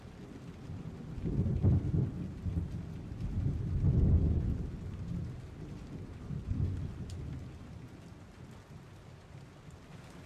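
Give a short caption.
Thunderstorm: steady rain hissing throughout, with two spells of rolling thunder.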